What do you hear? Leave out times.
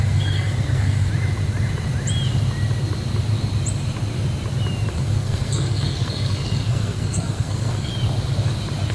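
Wild birds calling.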